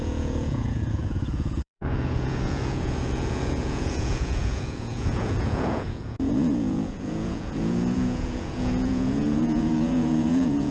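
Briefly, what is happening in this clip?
Enduro dirt bike engine being ridden hard on dirt trails, its pitch rising and falling with the throttle.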